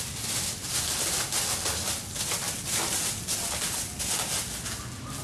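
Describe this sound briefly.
Thin disposable plastic food-prep gloves crinkling and rustling as they are pulled on and worked over the hands, an irregular crackle with many small snaps.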